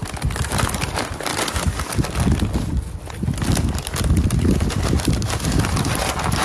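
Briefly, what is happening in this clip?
McShaker Fries paper bag crinkling and rustling as the fries are tipped in and the closed bag is shaken by a plastic-gloved hand, fries rattling against the paper inside.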